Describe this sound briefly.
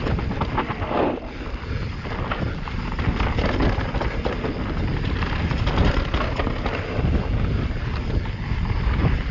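Santa Cruz Megatower full-suspension mountain bike descending a rough dirt and rock trail at speed: tyres rolling and crunching over stones, with a steady clatter and knocking from the bike over the bumps.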